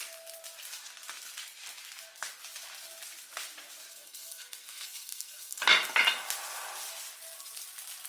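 A trash fire crackling and hissing with many small pops, with one louder sudden noise about five and a half seconds in.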